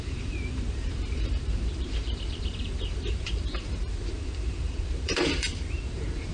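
Two sharp staple-gun shots about a third of a second apart, fixing breathable membrane to a timber porch frame. Faint bird chirps come a couple of seconds before.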